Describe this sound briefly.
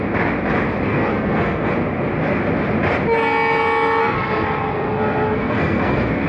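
Passenger train running over a river bridge, heard from aboard: a steady wheel-on-rail rumble with rapid clickety-clack from the rail joints.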